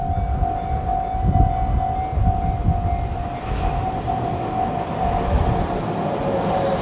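Japanese railway level-crossing alarm ringing in a steady fast pulse while a Tobu 50090-series express train approaches, the noise of the oncoming train building over the last few seconds.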